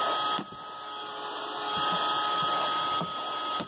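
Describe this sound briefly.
Vacuum cleaner running with a steady motor whine while its brush nozzle is scrubbed over car carpet.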